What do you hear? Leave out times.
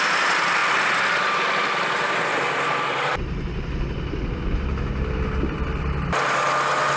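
Diesel tractor engines running as tractors drive past one after another. The sound switches abruptly several times between a deep low rumble and a brighter, hissy engine noise.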